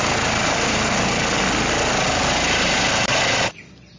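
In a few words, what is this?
helicopter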